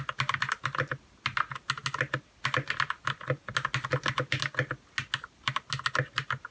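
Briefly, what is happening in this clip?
Fast typing on a Royal Kludge RK61 mechanical keyboard with lubed linear red switches and Krytox 205g0-lubed stabilizers.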